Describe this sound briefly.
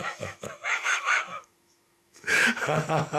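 A woman laughing in rhythmic bursts: one bout, a short pause.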